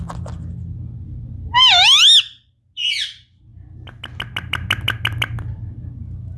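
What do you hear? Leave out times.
Indian ringneck parakeet calling.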